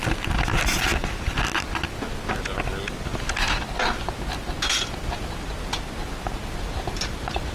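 Scattered light clicks and knocks, one or two a second, over a low steady room hum: handling noise and small bumps as a handheld camera is carried through a room.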